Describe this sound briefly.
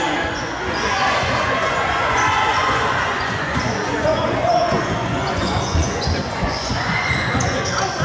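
Basketballs bouncing on a hardwood court during a game, in a large reverberant gym, over the continuous talk and calls of players and spectators.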